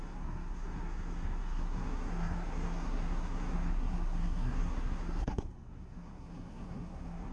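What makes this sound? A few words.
truck cap hatch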